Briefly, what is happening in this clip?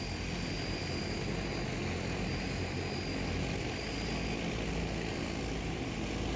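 DJI Agras T40 agricultural drone's coaxial propellers running steadily in flight, a continuous multi-rotor hum.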